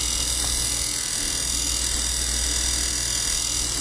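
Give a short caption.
Repaired 2006 Subaru Outback rear wiper motor running with its gearbox open, the motor whirring steadily and its gears meshing as they swing the wiper drive back and forth.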